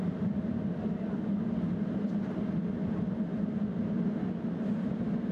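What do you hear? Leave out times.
Translohr rubber-tyred tram standing at close range with a steady low hum from its equipment.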